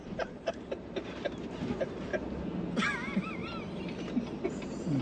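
Steady road noise inside a moving car's cabin, with scattered short clicks. About three seconds in comes a sharp burst followed by a brief wavering, high-pitched laugh.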